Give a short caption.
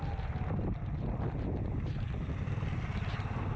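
Motorcycle engine running while riding in the rain, under a steady hiss of rain and wind.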